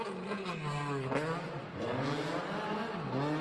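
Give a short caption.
Competition hatchback's engine revving hard.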